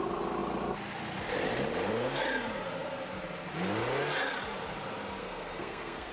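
BMW 330i's B48 turbocharged 2.0-litre four-cylinder engine, fitted with a new larger-diameter charge pipe, revved three times in place from idle. Each rev rises and falls in pitch.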